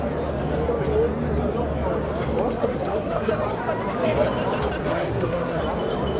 berlin, skalitzer straße: 1st may soundwalk (6) - the city, the country & me: 1st may soundwalk (6)
1st may soundwalk with udo noll
the city, the country & me: may 1, 2011